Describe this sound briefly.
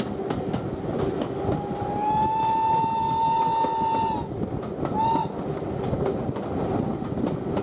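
A heritage steam train heard from inside its carriage, running with a steady rumble and the wheels clicking over rail joints.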